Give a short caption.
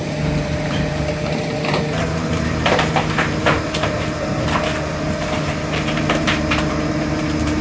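Heavy diesel engine of a 16-axle self-propelled modular transporter running steadily under load as it creeps along with a 220-tonne HRSG module. It makes a droning hum with scattered knocks and creaks.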